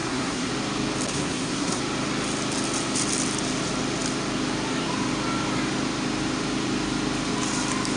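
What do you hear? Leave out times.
Steady background hum and hiss.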